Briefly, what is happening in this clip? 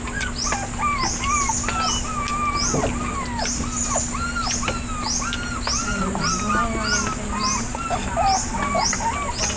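Wild birds calling outdoors.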